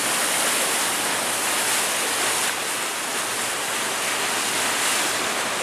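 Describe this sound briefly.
Wind buffeting the microphone and water rushing past a moving motorboat, over a low, steady engine hum.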